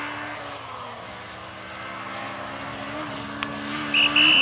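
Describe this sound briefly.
Honda Civic hatchback rally car driven flat out, approaching and passing close by, its engine revs climbing and dropping at each gear change.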